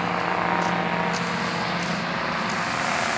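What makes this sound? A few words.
engine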